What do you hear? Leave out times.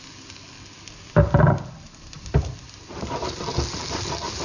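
Sliced bell peppers and onions sizzling in a hot frying pan while a spatula stirs them.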